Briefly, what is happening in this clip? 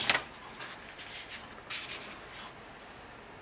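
Paper rustling and sliding.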